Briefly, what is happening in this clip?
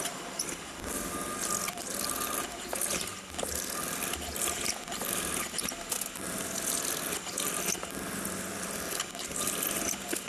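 Twist drill cutting into an aluminium plate on a milling machine.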